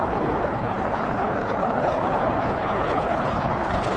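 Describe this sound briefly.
Steady traffic noise from lorries and cars passing on a main road, mostly tyre roar on the road surface.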